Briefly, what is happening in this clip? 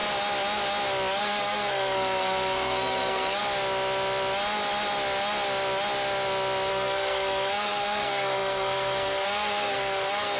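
Stihl MS 391 two-stroke chainsaw revved from idle to wide open throttle.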